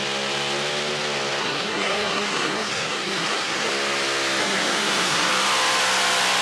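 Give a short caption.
Pulling tractor engine idling with a high wavering whine.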